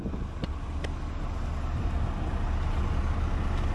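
Street traffic noise: a steady low rumble of passing vehicles, with wind blowing on the microphone.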